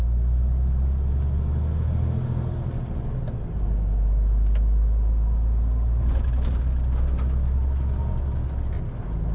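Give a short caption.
Heavy truck's diesel engine running on the road with road noise, its pitch rising and falling as the speed changes. A few sharp clicks and rattles come through it.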